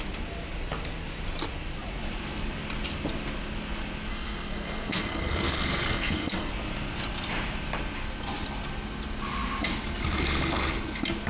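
Pattern sewing machine stitching a belt buckle strap: a steady motor hum, with a sharp click about four and a half seconds in and another about nine and a half seconds in, each followed by about a second of louder machine noise.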